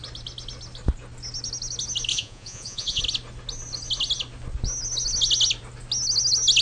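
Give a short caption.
Baby chicken chick peeping.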